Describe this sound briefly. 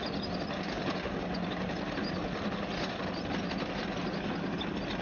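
Tesmec TRS975 chain trencher running steadily, its engine and digging chain cutting a trench through limestone and cobble stone.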